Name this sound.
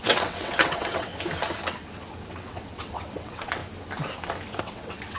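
dog chewing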